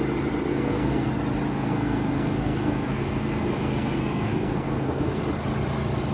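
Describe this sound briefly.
John Deere D140 riding mower's engine running steadily just after starting.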